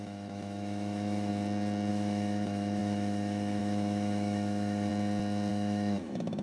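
Engine of a large radio-controlled Katana aerobatic model plane running steadily, then throttled down about six seconds in, its pitch dropping quickly to a choppy, pulsing idle.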